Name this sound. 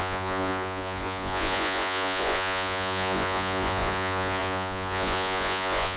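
ocean waves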